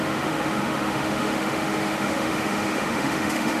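Trailer refrigeration unit with a Yanmar diesel engine running steadily: a constant drone with a faint, unchanging hum.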